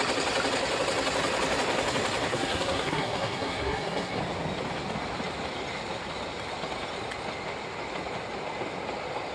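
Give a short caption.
Narrow-gauge steam locomotive hauling a train past, with rapid exhaust beats and wheels running on the rails.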